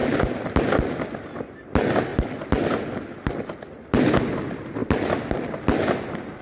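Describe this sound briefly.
A 36-shot, 500-gram consumer firework cake firing shot after shot in quick succession.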